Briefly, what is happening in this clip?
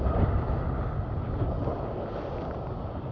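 Steady rush of water and wind on a mouth-mounted action camera as a surfboard rides a breaking wave.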